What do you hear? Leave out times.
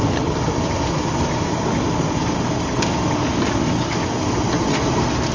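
Steady low rumbling room noise of a large auditorium, with a few faint scattered clicks.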